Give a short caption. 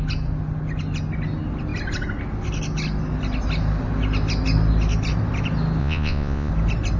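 Yellow-vented bulbuls calling, with many short chirps and squawks repeated throughout, as fledglings beg to be fed by the parent.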